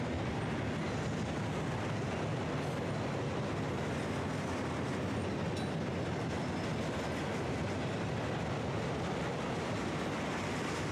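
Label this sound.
freight train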